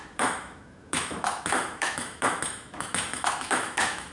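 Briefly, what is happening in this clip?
Table tennis rally.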